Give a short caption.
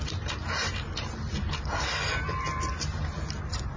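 A man chewing and smacking close to the microphone while eating fried pork belly and rice, with many small wet mouth clicks and light taps of chopsticks against the bowl, over a steady low hum.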